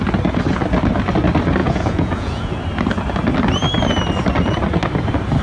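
Fireworks going off in a dense, rapid string of bangs and crackles over a continuous low rumble, with a short high whistle about two-thirds of the way in.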